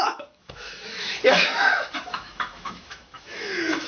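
A man gasping and panting in short breathy bursts, with bits of laughter.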